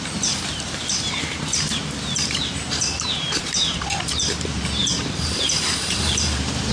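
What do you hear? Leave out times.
Birds chirping: a steady run of short, high, falling chirps, repeated many times.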